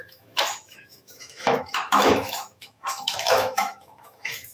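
Plastic parts of a toilet cistern's float valve being handled and taken apart: a handful of short, scattered plastic clicks and knocks, spread out with quiet between them.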